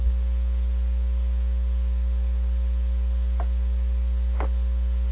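Steady electrical mains hum in the microphone feed. About two-thirds of the way in there are two faint ticks a second apart, from paper being handled at the lectern.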